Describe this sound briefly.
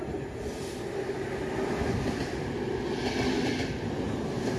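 A train running on the rails, with a loud rumble and repeated wheel clatter over the track.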